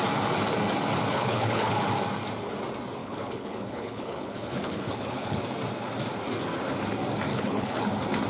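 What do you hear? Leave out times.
Hornby Dublo three-rail model trains running on loose-laid track: motors whirring and wheels clattering over the rail joints.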